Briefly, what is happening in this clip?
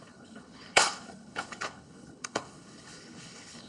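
Scattered clicks and taps of hard plastic toys being handled: a toy stable door and toy horse figures.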